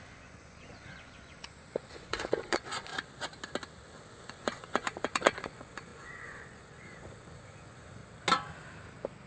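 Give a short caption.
Steel slotted ladle clinking and scraping against a steel steamer pot and plate in scattered sharp clicks as steamed dumplings are lifted out, done through.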